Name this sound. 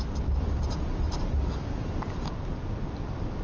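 marker pen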